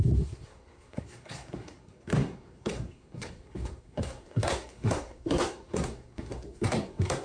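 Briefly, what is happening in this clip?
An interior door opened by its lever handle, with latch and knocking sounds.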